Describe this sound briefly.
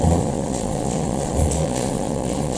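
Steady low room hum with a few scattered soft knocks and faint clicks.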